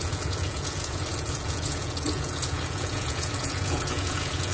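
Unniyappam deep-frying in hot oil in a pan: a steady sizzle with fine, rapid crackling.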